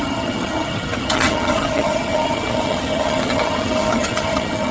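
Brother DCP-1512 laser multifunction printer running a copy job, its print mechanism making a steady mechanical whir. There is a sharp click about a second in, after which a thin steady whine holds. The machine is copying normally, with its 'Scan Unable AF' error cleared.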